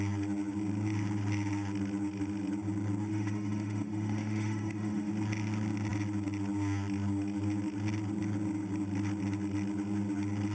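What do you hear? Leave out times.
The six brushless motors and propellers of a DJI F550 hexacopter give a steady, loud hum, heard up close through the drone's own onboard camera. The pitch wavers slightly as the motors adjust their speed in flight.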